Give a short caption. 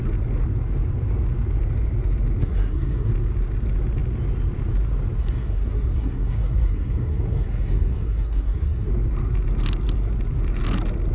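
Steady low rumble of wind buffeting a bike-mounted camera's microphone while riding.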